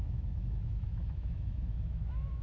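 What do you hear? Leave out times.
Harley-Davidson Road Glide's V-twin engine running at low speed as the motorcycle rolls along: a steady, loud low rumble.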